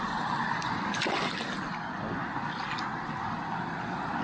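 Steady rush of water pouring over a low spillway weir. A single short splash about a second in, typical of a small snook being let back into the water.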